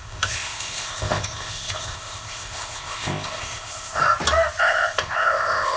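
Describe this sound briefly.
Pig's ears and stomach sizzling as they are laid into hot, bubbling brown-sugar sauce in an aluminium pot, with tongs and a ladle clinking against the metal.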